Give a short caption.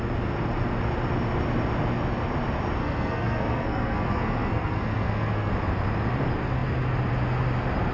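Loud tyre roar on the road surface, heard from a bumper-mounted camera on a Mazda MX-5 ND2, with its four-cylinder engine and exhaust running underneath.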